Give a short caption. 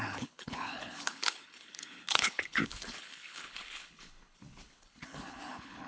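Small cardboard product boxes and plastic packaging being handled: irregular crinkling and rustling with scattered small knocks and clicks.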